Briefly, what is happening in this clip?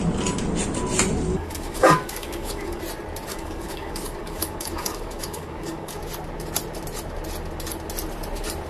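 Beetroot being grated by hand on a grater.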